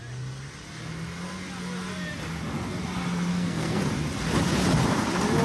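Off-road SUV engine working hard on a steep climb, its pitch stepping up about a second in and getting loudest near the end, where a rush of noise joins it.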